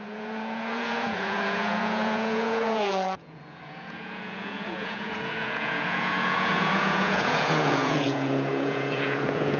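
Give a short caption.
Rally cars on a tarmac stage, among them a Porsche 997 GT3 and a Suzuki Swift S1600, accelerating hard past one after another, their engines revving high with rising pitch broken by gear changes.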